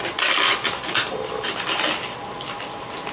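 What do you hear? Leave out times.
Scattered light clicks and scrapes of a moulded plastic tray holding an N gauge model coach as it is handled.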